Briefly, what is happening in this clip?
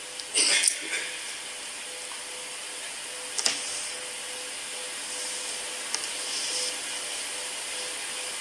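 Steady hiss of a pause in a talk recording, with a faint steady hum, broken by a few brief sounds.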